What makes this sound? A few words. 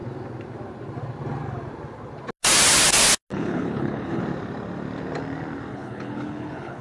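scooter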